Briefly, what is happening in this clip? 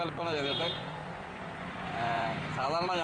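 A man speaking.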